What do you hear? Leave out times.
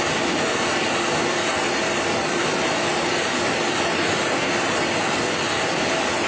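Kase Equipment nine-colour dry offset cup and pail printing machine running: a steady, loud mechanical din with a faint constant hum in it.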